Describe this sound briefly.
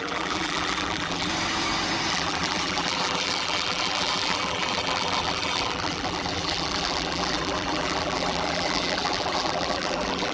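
Freight train passing close, its wheels clattering over the rails. The locomotive horn blows the grade-crossing signal, two long blasts, one short and one long, over the steady rumble of the train.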